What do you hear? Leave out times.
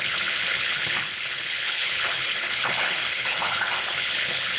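Chicken thighs sizzling steadily in oil in a frying pan, with a utensil stirring a pot of mashed potatoes.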